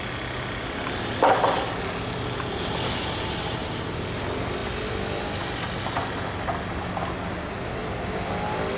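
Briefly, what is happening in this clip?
Construction-site machinery: heavy engines running steadily.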